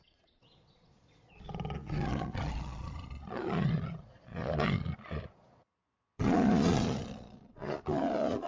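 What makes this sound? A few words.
animal roar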